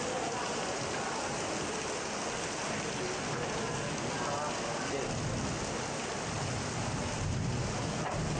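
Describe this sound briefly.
Steady classroom hiss with faint low murmuring.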